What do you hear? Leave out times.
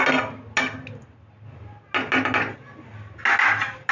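Steel cookware clattering.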